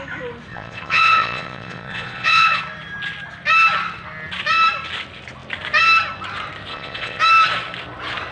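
An animal giving a short, high, pitched call over and over, roughly once a second.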